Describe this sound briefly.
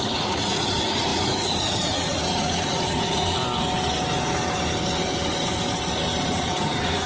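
Twin-screw food extruder running steadily while extruding a continuous twisted dough rope: a dense, even mechanical din with a few steady whining tones.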